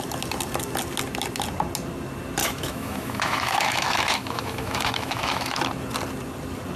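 A run of sharp clinks and clicks at a ceramic mug, then ice cubes tipped from a plastic cup clatter into the mug about three and a half seconds in. A few quieter clinks and rustles follow as the drink is stirred.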